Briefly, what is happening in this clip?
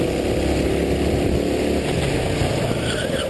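Racing kart engine at speed, heard onboard, its pitch repeatedly climbing as it accelerates and dropping off as it slows.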